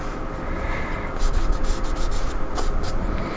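Small paintbrush scratching and dabbing acrylic paint onto card in quick, short strokes, louder from about a second in.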